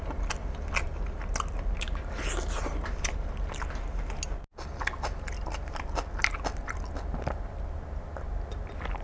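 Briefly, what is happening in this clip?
Close-miked chewing of mutton curry and rice: wet smacking and many sharp mouth clicks as a man eats by hand. A steady low hum runs underneath.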